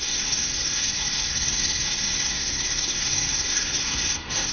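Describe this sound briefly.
Mini lathe running with an aluminium block turning in its four-jaw chuck while a tailstock drill bit bores into it.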